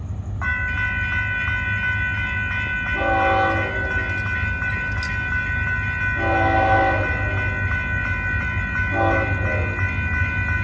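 Road-crossing warning bell ringing steadily from about half a second in, while the approaching FEC freight locomotive's horn sounds two long blasts and a short one, the long-long-short-long grade-crossing signal, over a low rumble.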